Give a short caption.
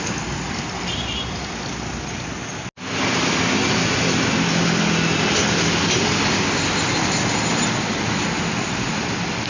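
Road traffic with the diesel engines of container trucks running as they pull past, and tyre noise from other vehicles.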